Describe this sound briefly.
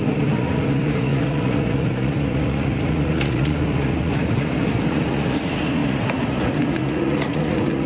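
Heavy diesel machinery running steadily under load: a Claas Jaguar 950 self-propelled forage harvester chopping maize, with a tractor and trailer running alongside.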